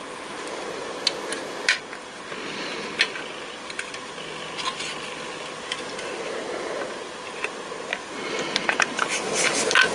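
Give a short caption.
Parts of a 1:24 scale model car being handled and fitted together by hand: scattered light clicks and taps.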